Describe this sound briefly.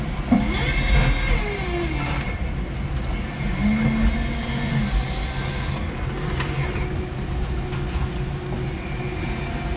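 5-ton electric forklift working at a trailer load: its motors and hydraulics whine in short spells that rise and fall, over a steady low rumble.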